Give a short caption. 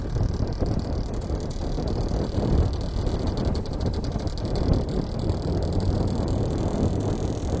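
Steady running noise of a car driving at town speed, heard from inside the car: engine and road rumble.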